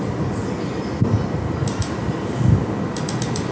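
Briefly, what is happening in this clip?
Computer mouse clicking.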